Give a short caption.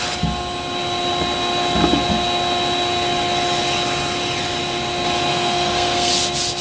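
Hand sanding of MDF with a sanding block: short back-and-forth strokes in bursts.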